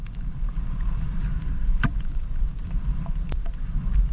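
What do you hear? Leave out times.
Wind rumbling on a worn action camera's microphone while skiing down through deep powder, with the skis hissing through the snow.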